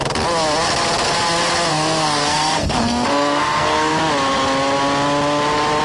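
Drag car's engine at full throttle down the strip, rising in pitch through each gear and dropping at several quick upshifts.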